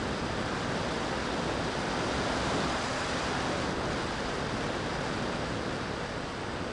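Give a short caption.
Airflow rushing over the microphone of a camera mounted on a Bixler 2 foam plane in flight, with the plane's brushless electric motor and 8x5 propeller humming steadily underneath.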